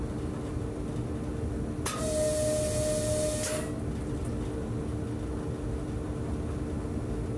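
Electric train running with a steady hum heard from the driver's cab. About one and a half seconds in, a loud burst of compressed-air hiss, carrying one faint steady tone, lasts nearly two seconds and cuts off.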